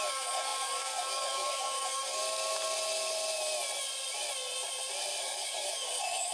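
Portable table saw running and rip-cutting a 2x4 lengthwise to take off its rounded edges. Its high motor whine sags and recovers in pitch several times as the blade takes up the cut.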